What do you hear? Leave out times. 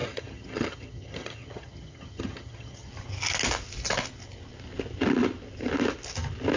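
Thin sheets of powdery carbonated ice crackling as fingers break them and crunching as pieces are bitten and chewed: a steady run of short, crisp cracks.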